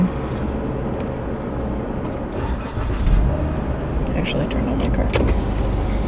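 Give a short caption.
Car engine running steadily, heard from inside the cabin as a low rumble.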